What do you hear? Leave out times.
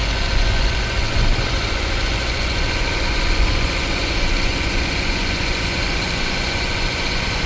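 Hino Liesse bus's 4,728 cc J05D four-cylinder diesel engine running steadily: an even, low drone with only slight shifts in pitch.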